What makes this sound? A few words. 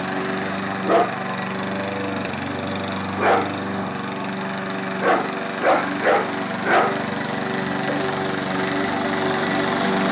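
dog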